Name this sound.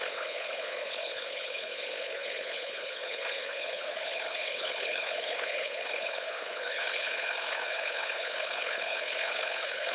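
tire inflator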